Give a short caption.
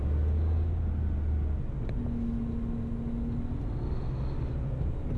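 Diesel engine of an eight-wheel twin-steer front-lift garbage truck heard from inside the cab, running steadily at low road speed, its note rising and falling as the truck moves off and slows.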